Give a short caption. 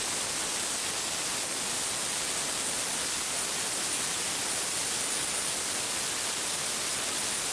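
Jet dragsters' turbine engines running on the starting line: a steady, loud rushing noise with a thin, high whine above it.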